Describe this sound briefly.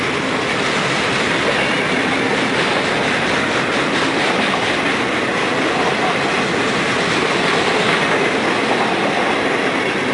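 Freight cars (autoracks, boxcars and tank cars) rolling past close by: a loud, steady rush of steel wheels on rail.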